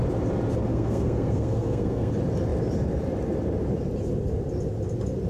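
Diesel passenger railcar heard from inside while running: a steady low engine hum under the continuous rumble of the train in motion, easing slightly in loudness.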